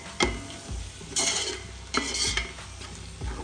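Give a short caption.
Perforated metal spoon stirring thick curd into fried onion and mutton masala in a metal cooking pot.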